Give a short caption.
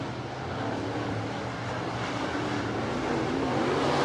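Dirt late model race cars running laps on a dirt oval, their engines swelling and fading as they pass.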